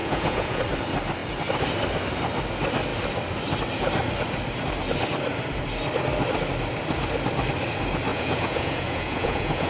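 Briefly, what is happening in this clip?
Container freight train rolling past, its wagons' wheels clicking over rail joints, with brief high wheel squeals now and then.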